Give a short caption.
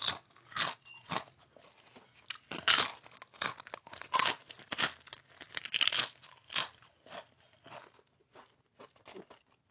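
Crisp fried papad being bitten and chewed close to the microphone.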